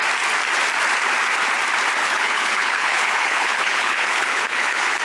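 Audience applauding steadily, many hands clapping, tapering off just after the end.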